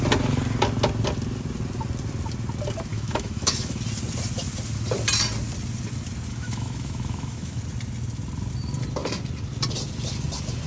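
Food sizzling in a wok as it is stir-fried, with a metal spatula scraping and clacking against the pan several times over a steady low rumble.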